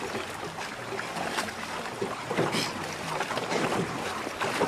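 Small boat moving along a river: water splashing against the hull, with wind buffeting the microphone.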